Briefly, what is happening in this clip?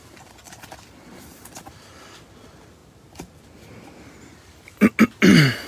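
Baseball trading cards being handled and dealt onto stacks on a table mat: light, scattered taps and clicks.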